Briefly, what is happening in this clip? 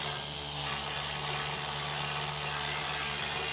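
Harbor Freight pneumatic needle scaler hammering rust and scale off a steel truck frame rail.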